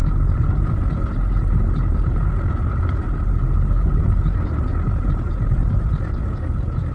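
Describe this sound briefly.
Car driving at highway speed: a steady low rumble of road and engine noise, with a faint steady high whine over it.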